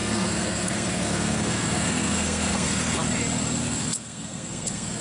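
A motor vehicle's engine running steadily close by. The sound drops suddenly about four seconds in, leaving a quieter background.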